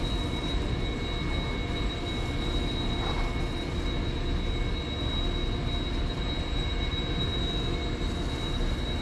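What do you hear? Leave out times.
A steady low mechanical rumble with a constant high-pitched whine over it, unchanging throughout.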